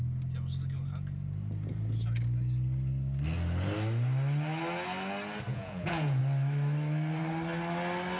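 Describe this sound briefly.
Fiat Punto 75 ELX's four-cylinder petrol engine running with no mufflers, heard from inside the cabin. It is loud, climbing in pitch under acceleration and dropping back several times as gears are changed.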